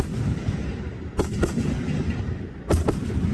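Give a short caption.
An aerial fireworks display.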